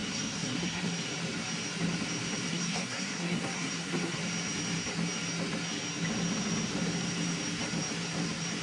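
Crossed-gantry 3D printer moving its toolhead at high speed (300–400 mm/s, 20–45k acceleration): stepper motors and belts whining and buzzing in quickly shifting pitches as the head darts back and forth. A thin steady high tone runs underneath.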